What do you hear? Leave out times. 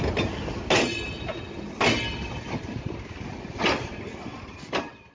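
Passenger train coaches rolling past, with a steady rumble and sharp, irregularly spaced clacks of wheels over rail joints, growing gradually fainter.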